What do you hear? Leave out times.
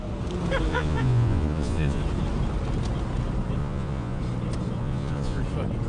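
A Mazda KL-ZE 2.5-litre V6 in a 1994 Ford Probe GT, heard from inside the cabin, pulling hard from low revs.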